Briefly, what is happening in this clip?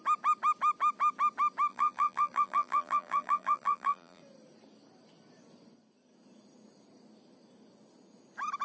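Zebra dove (perkutut) calling.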